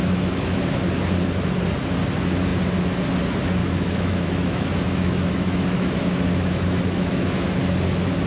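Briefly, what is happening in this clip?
A passenger ferry under way: its engines running in a steady low drone over the rush of the churning wake and wind at the stern.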